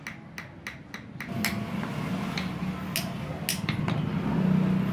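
Small hammer tapping metal pins into a wooden knife handle on a steel block: quick light taps about five a second, then from about one and a half seconds in, a few slower, harder strikes. A low rumble builds underneath.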